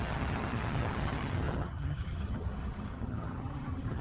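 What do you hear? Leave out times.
DJI F550 hexacopter's six Propdrive 28-30S 900KV brushless motors driving 10x5 Graupner propellers, heard from a camera on the frame.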